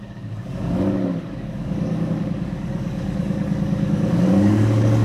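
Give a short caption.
Land Rover Discovery 1 engines working off road under load, their pitch drifting up and down with the throttle.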